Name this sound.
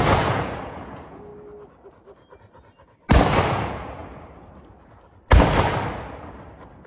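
gunshot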